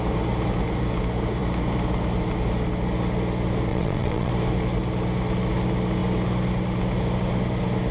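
Peterbilt 379 semi truck's diesel engine running steadily at highway speed, with road noise, fading in at the start. A faint high whine comes in around the middle and fades again.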